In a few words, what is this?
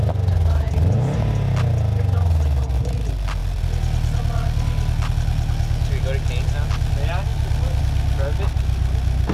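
car exhaust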